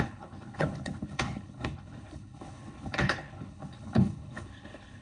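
Plastic interior door trim panel being pressed and clipped into the door: a string of short clicks, knocks and rubs of plastic on plastic, the loudest group about three seconds in.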